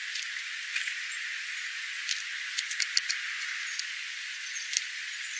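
Sharp clicks and taps of birds pecking at scattered seed on the ground: single clicks, then a quick run of five about two and a half seconds in and one more near the end, over a steady hiss, with a few faint high chirps.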